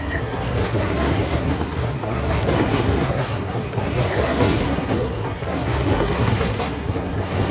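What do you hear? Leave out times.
HO-scale model train passing.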